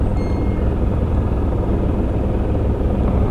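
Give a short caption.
Suzuki Burgman 650 scooter's parallel-twin engine running while riding at low speed.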